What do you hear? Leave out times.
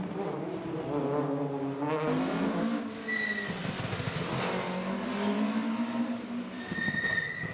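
Rally cars' engines revving hard and falling back again and again as they accelerate and brake through tight corners, with brief tyre squeals. Several passes are cut one after another, so the sound changes abruptly a few times.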